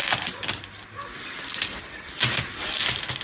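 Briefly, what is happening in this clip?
A knife slitting open the woven plastic sack wrapped around a straw bale.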